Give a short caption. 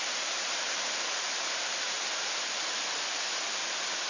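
Rushing water of a mountain stream and waterfall.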